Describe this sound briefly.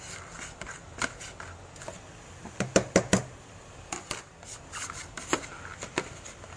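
Kitchen clatter around a wok: scattered sharp clicks and knocks of utensils and cookware.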